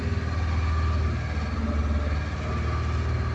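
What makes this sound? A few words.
car engine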